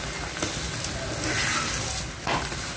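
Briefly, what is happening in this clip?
Parotta frying in butter on a hot iron tawa.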